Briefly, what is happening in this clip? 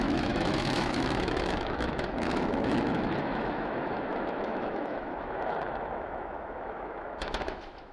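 Starship SN9's Raptor rocket engines firing for the landing burn, heard from a distance as a loud crackling rumble that slowly fades.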